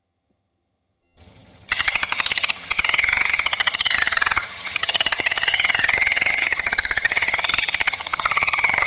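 Dolphin clicking and whistling: a rapid train of clicks with whistles gliding up and down in pitch, starting about two seconds in over a faint low hum.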